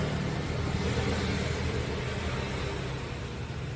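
Steady low hum and fan whirr from a running computer test bench: a bare ATX power supply with its fan, powering the machine while a mechanical hard drive spins through a bad-sector scan.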